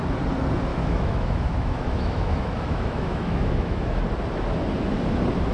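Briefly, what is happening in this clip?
City street traffic heard from a car driving through it: steady road and engine noise from vehicles moving along the avenue.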